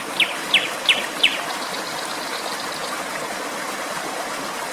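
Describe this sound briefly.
A steady rush of flowing water.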